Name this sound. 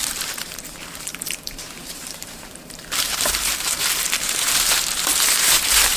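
rustling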